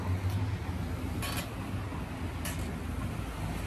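Steady low hum of street background, with a few brief rustling noises about half a second, one and a half and nearly three seconds in.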